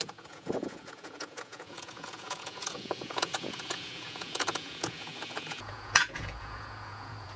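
Irregular small clicks and scrapes of a screwdriver and pick tool working at a car's plastic door panel, prising off trim covers and turning out the Torx screws behind them. There is one sharper click about six seconds in.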